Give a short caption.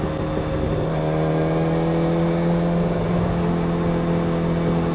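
Honda CBR motorcycle engine running under way.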